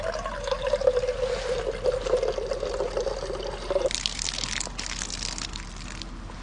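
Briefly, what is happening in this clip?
Water pouring from the spout of a hanging water-carrier bag into a camp mug.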